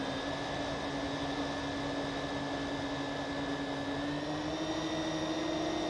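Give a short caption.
Twin-engine FPV model airplane's motors and propellers running steadily, heard from the plane's own camera with air rushing past.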